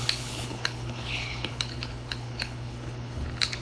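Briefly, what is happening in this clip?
Loose Lego bricks clattering as a hand rummages through a clear plastic bin full of them: a few scattered single clicks.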